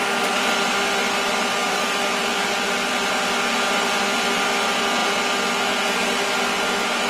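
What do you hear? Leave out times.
Steady whirr of a kitchen extractor fan over the sizzle of beef cubes searing in a pan.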